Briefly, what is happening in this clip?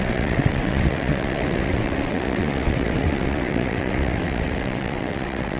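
Steady, even rush of ocean surf and wind.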